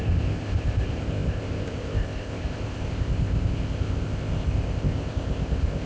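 Double-stack intermodal container train rolling past: a steady low rumble of freight cars' wheels on the rails.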